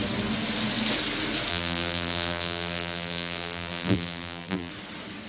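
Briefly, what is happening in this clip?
Food sizzling in a frying pan, a steady hiss that slowly fades.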